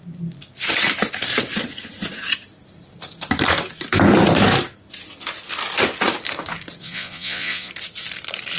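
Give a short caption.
Candy wrappers being crinkled and torn open by hand.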